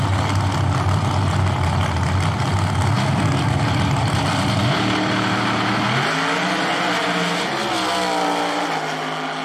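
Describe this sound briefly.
Pro Outlaw 632 drag cars' 632-cubic-inch V8s running loud and steady on the starting line.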